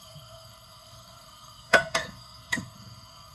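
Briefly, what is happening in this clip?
Hard clinks of a cooking-oil bottle being set down after pouring.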